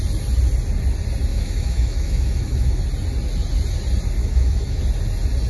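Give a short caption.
Freight train rolling slowly past.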